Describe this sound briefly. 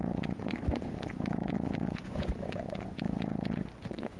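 Kitten purring close to the microphone, the purr swelling and fading with each breath, with scattered small clicks and rustles over it.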